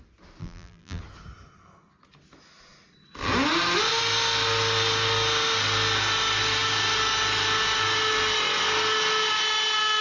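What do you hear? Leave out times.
Hand-held electric drill boring into a plastered wall. There is a short burst first.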